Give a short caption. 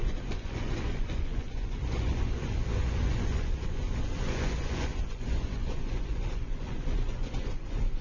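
A truck's diesel engine and tyres running steadily on a wet road, heard as a heavy low drone inside the cab.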